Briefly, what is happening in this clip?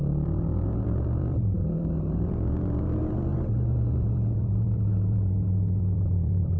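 Yamaha MT-07's parallel-twin engine running under way, rising in pitch several times as it accelerates through the gears and dropping back when the throttle closes, with steady cruising stretches between.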